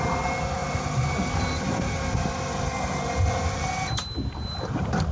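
Electric fishing reel motor whining steadily as it winds, over a low rumble of the boat and water; the whine cuts off suddenly about two-thirds of the way through, followed by a few knocks as the rod is handled.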